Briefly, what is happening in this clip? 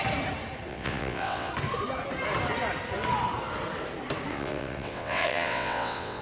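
A basketball being dribbled on a hardwood gym floor during a game, with players and spectators talking and calling out throughout, all echoing in a large gymnasium.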